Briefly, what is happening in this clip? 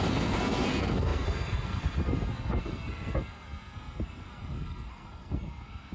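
Freight train led by an E494 electric locomotive passing at speed.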